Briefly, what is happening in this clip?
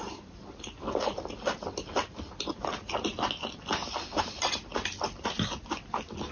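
Close-miked chewing of a mouthful of spicy ramen noodles, a run of small wet smacks and clicks from the mouth.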